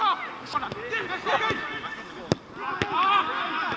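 Footballs being kicked on an artificial pitch: several sharp thuds of boot on ball, the loudest about halfway through, amid players' shouts and calls.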